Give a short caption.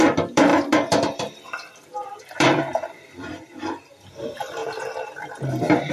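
Dishes being washed by hand at a kitchen sink: tap water splashing while dishes and a pan clatter and knock against each other in irregular bursts.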